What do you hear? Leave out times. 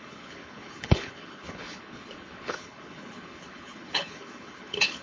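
Metal spoon stirring a crumbly flour mixture in a steel pot, now and then knocking and clinking against the metal: about six irregular clinks.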